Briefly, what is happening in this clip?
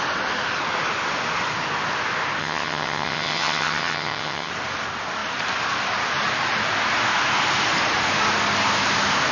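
Freeway traffic.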